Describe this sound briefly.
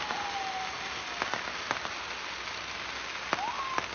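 Strings of firecrackers going off in a dense, continuous crackle like rain on a surface.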